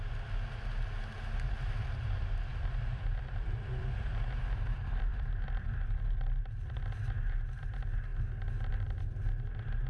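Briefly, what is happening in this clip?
Audi car driving fast on a snowy ice track, heard from a camera mounted outside the body: a steady, heavy low wind rumble on the microphone over the engine and the tyres on snow.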